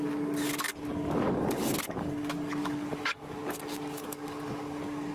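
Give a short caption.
A long wooden board being handled and set down, knocking and scraping several times, over a steady low hum that cuts out briefly now and then.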